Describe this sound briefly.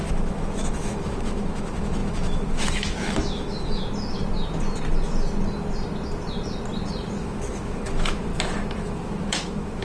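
Wooden jig parts being handled and fitted together by hand: scattered small knocks and clicks of wood on wood, with stretches of sliding and rubbing, over a steady low hum.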